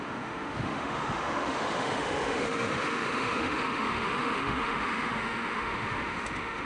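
A car passing close by on the road, its tyre and engine noise swelling to a peak about two and a half seconds in and then fading away, with wind on the microphone.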